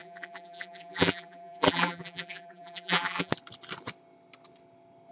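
A baseball card pack's wrapper being torn open and crinkled by hand. It makes a run of sharp crackles, with three louder bursts in the middle, and stops about four and a half seconds in.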